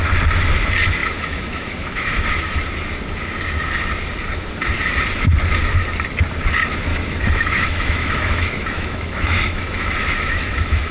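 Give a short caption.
Skis sliding and swishing over snow on a steep descent, the hiss swelling with each turn, over a low rumble of wind on the microphone. A few sharp knocks cut through.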